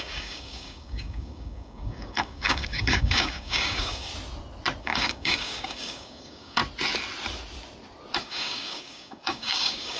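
Kitchen knife slicing a green bell pepper on a bamboo cutting board. Soft cutting and scraping sounds are broken by about six sharp taps of the blade hitting the board, at irregular intervals.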